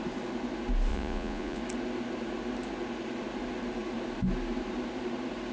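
Steady mechanical hum in a small room, with a dull low bump about half a second in and a single sharp click just past halfway.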